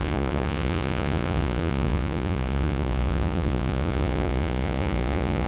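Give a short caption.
A boat's engine drones steadily under the loud rush of its churning propeller wake.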